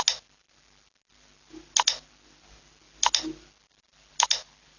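Computer mouse button clicking four times, each a sharp pair of clicks, spaced a second or two apart.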